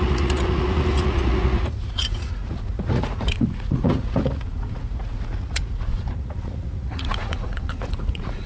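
A vehicle engine idles with a steady low drone. A steadier, higher-pitched running sound stops about two seconds in. Scattered small metallic clinks and knocks follow as lug nuts and tools are handled while a side-by-side's wheel comes off.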